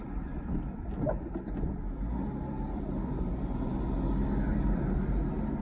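Steady low rumble of a car's engine and tyres on the road, heard from inside the moving car, with a brief knock about a second in.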